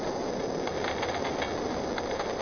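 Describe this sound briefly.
Die-cast Hot Wheels cars rolling down a plastic race track.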